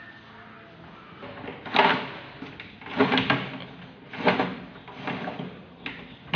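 A series of knocks and rattles, about six in a few seconds, the loudest about two seconds in, as insulated wires are pushed and pulled inside a sheet-metal electrical panel enclosure.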